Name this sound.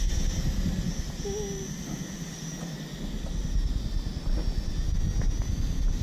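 drone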